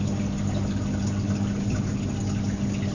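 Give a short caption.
Water trickling and dripping steadily in a nano cube reef aquarium's circulation, over a steady low hum.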